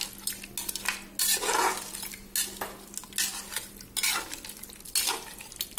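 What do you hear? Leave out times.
A spoon stirring goat head pieces in tamarind gravy in a pressure cooker pot, scraping and clinking against the pot in irregular strokes with a light sizzle.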